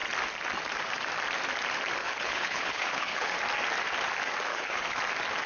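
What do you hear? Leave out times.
Audience applauding steadily: a dense, even clapping that holds at one level throughout.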